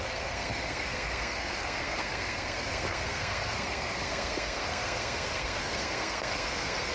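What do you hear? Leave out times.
Shallow stream running steadily over a stony bed: a continuous rush of water.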